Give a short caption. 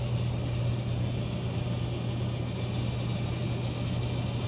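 Electric pump of a syrup filter press running steadily with a low, even hum as it pushes syrup through the press.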